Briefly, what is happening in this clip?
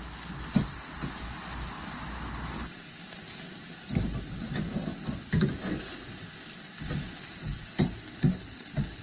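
Ribeye steaks sizzling as they sear directly over hot charcoal on a grill grate.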